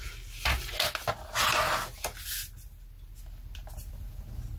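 Sheet of cardstock being folded along its scored line and handled on a work surface: a couple of sharp taps about a second in, a short papery rustle, then faint handling with another tap near the end.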